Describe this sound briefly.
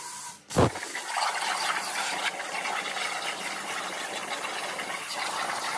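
Swift-Cut CNC plasma cutter's torch cutting quarter-inch steel plate: a steady hiss from the arc.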